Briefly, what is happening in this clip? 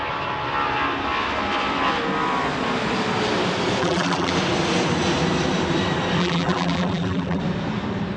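Three General Electric CF6 turbofans of a KDC-10 tanker (converted DC-10-30) at climb power as it passes overhead.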